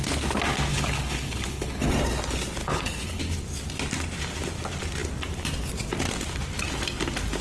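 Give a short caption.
Reformed Spri gym chalk being crushed and crumbled between gloved fingers: irregular dry crunches and crackles as the blocks break, with powder spilling. The blocks set softer than expected, so it crumbles more than it snaps.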